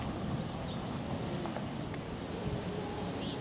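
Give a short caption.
Azure tits calling: short, high-pitched notes scattered through.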